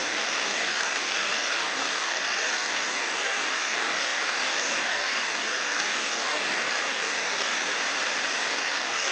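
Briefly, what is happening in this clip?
Steady rush of water from a waterfall and its stream.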